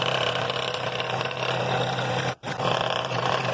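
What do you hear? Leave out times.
Scroll saw running with its blade cutting a bevelled ring out of a maple and walnut bowl blank: a steady low motor hum under the rasp of the blade in the wood.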